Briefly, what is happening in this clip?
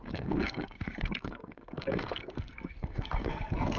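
Muffled underwater sound picked up by a GoPro in its waterproof housing: water sloshing and gurgling.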